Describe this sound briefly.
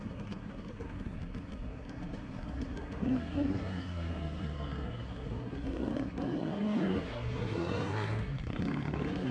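KTM 125 SX two-stroke motocross engine heard from the rider's own bike, revving up and falling back through the gears while riding.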